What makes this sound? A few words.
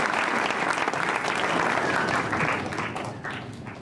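applause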